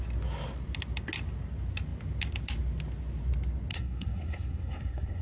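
A few faint, scattered clicks and taps from handling a small plastic travel router and plugging its USB power cable in, over a low steady hum.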